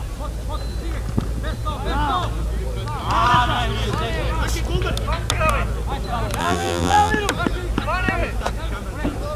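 Players shouting to each other across an open grass football pitch, several voices calling out in turn, with a sharp knock about five and a half seconds in.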